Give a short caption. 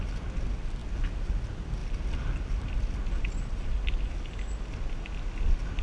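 Wind rumbling on the microphone of a GoPro riding on a moving bicycle, with scattered light clicks and rattles from the bike rolling over a rough country lane.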